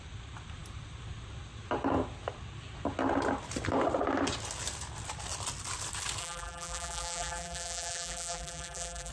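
A few knocks as rolls of washi tape are set down on a desk, then the crinkling of cellophane and plastic sticker packaging being handled.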